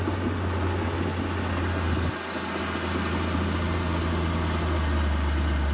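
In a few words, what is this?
diesel engine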